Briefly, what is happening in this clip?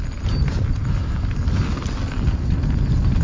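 Mountain bike riding down a rough dirt trail.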